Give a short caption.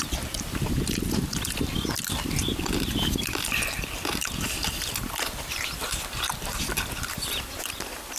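Close-up eating sounds: chewing with many short wet smacks and clicks throughout.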